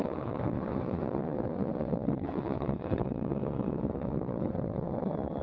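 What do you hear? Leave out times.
Wind buffeting the microphone over the rumble of a Buggy Rollin wheel suit's wheels rolling on asphalt at speed, with a few short knocks along the way.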